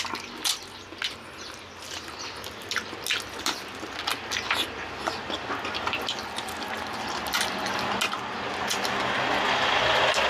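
Close-up eating by hand: wet lip smacks, chewing and finger-sucking on soft braised chicken and rice, in sharp irregular clicks. A rushing background noise swells through the second half and is loudest near the end.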